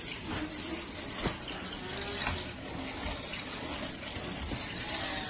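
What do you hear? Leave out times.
Tap water running steadily into a sink over bathua (lamb's quarters) greens being rinsed in a strainer, with a few faint handling ticks.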